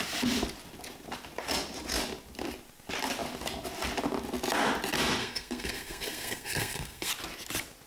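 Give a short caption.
A cardboard shipping box being opened and rummaged by hand: cardboard flaps and packing material rustling and crinkling, with scrapes and scattered light knocks.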